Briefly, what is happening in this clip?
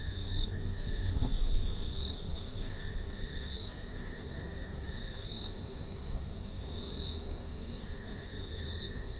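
Night-time jungle insect chorus.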